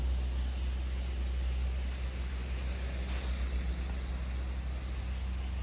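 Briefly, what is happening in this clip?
City road traffic: cars passing on a street, a steady hum of engines and tyres over a deep low rumble, swelling a little as vehicles go by.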